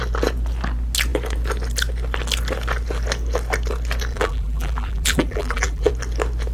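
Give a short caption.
Close-miked chewing of a mouthful of cream pasta, with lips closed: a steady run of small, irregular wet clicks and smacks from the mouth.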